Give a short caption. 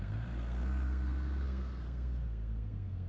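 Off-road 4x4 vehicle's engine running.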